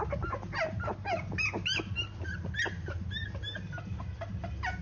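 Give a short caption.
Twelve-day-old Keeshond puppies whimpering and squeaking in short high-pitched bursts, on and off, over a steady low hum.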